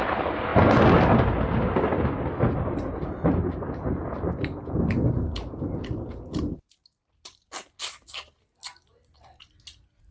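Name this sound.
thunder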